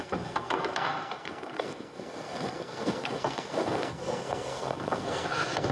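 Rubbing and rustling noise on a clip-on wireless microphone while walking, with several sharp clicks and knocks as doors are pushed closed.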